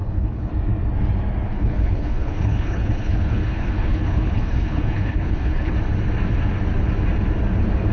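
Steady low rumble on the horror short's soundtrack, with faint high tones coming in after a couple of seconds.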